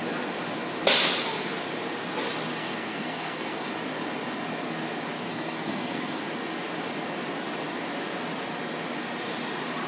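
R142A New York City Subway train running with a steady mechanical noise. A sharp hiss of air comes about a second in and dies away over a second, and a fainter hiss comes near the end.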